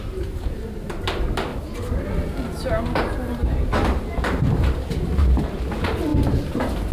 On the ground level of the castle. Inside a roundwalk that shows the historical development of the castle. The sound of the visitors voices and steps on the wooden construction.